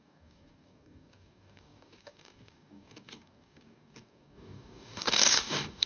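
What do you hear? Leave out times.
Slime worked by hand.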